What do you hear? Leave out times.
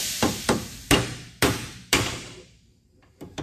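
Club hammer striking steel again and again, knocking the rear wheel hub bearing out of a GMC Acadia's knuckle.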